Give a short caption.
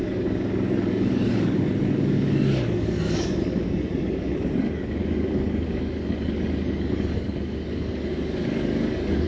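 Motorcycle engine running steadily while riding, heard from the rider's seat with wind noise.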